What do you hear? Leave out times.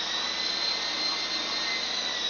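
Small electric coaxial RC helicopter spooling up.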